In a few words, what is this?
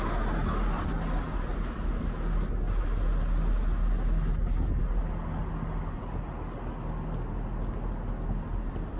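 diesel train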